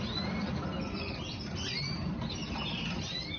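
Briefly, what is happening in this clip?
Several caged canaries chirping in short, high notes all through, with wings fluttering as they flit between perches and a few sharp clicks.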